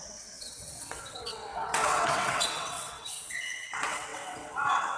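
Badminton rally on an indoor court: sharp racket strikes on the shuttlecock, the clearest about two and four seconds in, with short squeaks of shoes on the court floor and faint voices.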